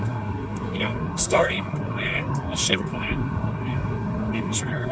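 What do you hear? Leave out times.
Cabin sound of a BMW F80 M3's twin-turbo S55 inline-six, fitted with upgraded Pure Turbos, cruising with a steady low drone under the road noise.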